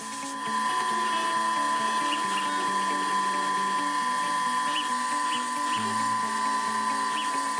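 High-speed CNC milling spindle running with a steady high whine while a fine end mill cuts a small metal part, with a few short ticks.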